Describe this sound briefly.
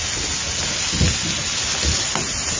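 Beef burger patties sizzling steadily on a griddle insert over a charcoal kettle grill.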